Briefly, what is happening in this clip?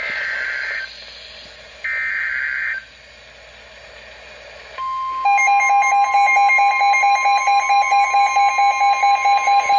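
NOAA weather radios receiving a severe thunderstorm warning.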